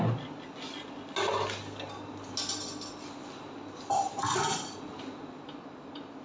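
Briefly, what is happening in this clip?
Metal kitchenware clinking and knocking as used frying oil is poured from a frying pan through a small wire-mesh strainer into a non-stick pot: a handful of separate knocks and clinks.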